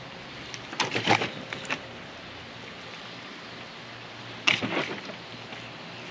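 Fillet knife cutting through a blackfin tuna, scraping and clicking against its bones: two short clusters of sharp scrapes, about a second in and just before five seconds, over a steady low hiss.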